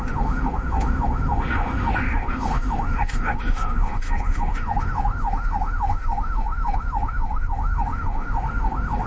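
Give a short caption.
Ambulance siren on a fast yelp, rising and falling rapidly over and over without a break, heard from inside the ambulance over the rumble of its engine and the road.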